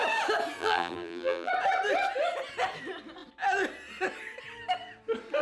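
Several people laughing together in repeated bursts, with a couple of short breaks.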